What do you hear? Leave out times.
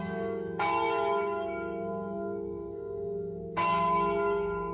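Three swinging church bells, a peal in F3 flat (cast by De Poli and Clocchiatti), rung in the Friulian swinging style.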